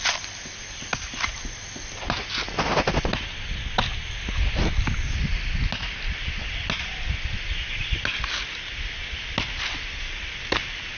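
A large knife chopping into the fibrous husk of a mature coconut resting on a wooden stump, to split the husk open. The blade lands in sharp single strikes, one about every second to second and a half, about ten in all.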